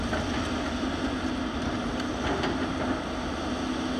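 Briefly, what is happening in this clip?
Volvo EC210B crawler excavator working in landfill refuse: the diesel engine runs under load at a steady pitch, with scattered knocks and crunches as the bucket handles waste.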